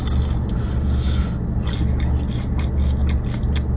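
A person biting into a fried mac and cheese bite, then chewing with small mouth clicks, over a steady low hum.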